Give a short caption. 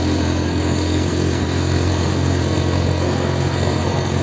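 Motorcycle engine running steadily under way.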